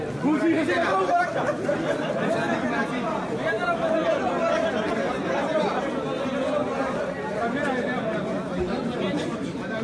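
Crowd chatter: many people talking at once, no single voice standing out, a little louder about half a second in.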